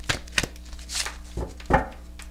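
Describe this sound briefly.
Tarot cards being handled: quick rustling, flicking and light slapping of the cards as they are shuffled and laid out.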